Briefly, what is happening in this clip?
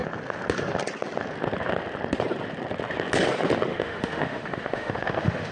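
New Year's Eve fireworks and firecrackers going off all around: a dense, irregular run of bangs and crackling.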